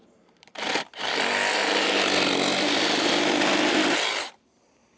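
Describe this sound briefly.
A power saw starting briefly.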